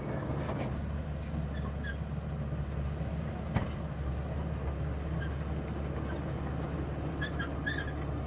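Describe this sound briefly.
CAT D5K XL crawler bulldozer's diesel engine running steadily under load as it pushes soil with its blade, with a few sharp knocks along the way.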